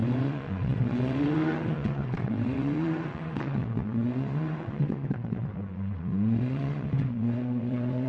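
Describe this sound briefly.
A drifting car's engine revved hard over and over.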